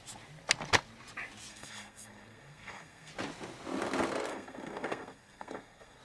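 Handling noise from a camera being set in place by hand: two sharp clicks about half a second in and a few lighter ticks, then a stretch of rustling and shuffling as the person moves back from it and sits down.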